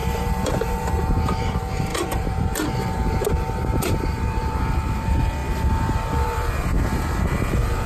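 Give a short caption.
Newly installed Carrier condensing unit running, its compressor having just struggled into a start without the hard-start kit, with a steady low hum and a couple of steady tones. The compressor may simply be tight.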